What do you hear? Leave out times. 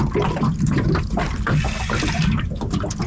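Water splashing and slapping in quick, irregular bursts as a hooked tailor is fought to the surface beside a small aluminium boat on wind-chopped water.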